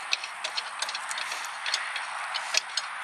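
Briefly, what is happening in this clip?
Light, irregular metal clicks and ticks as a hand-turned set-screw knob on a golf cart's folding frame is unscrewed, over a steady background hiss.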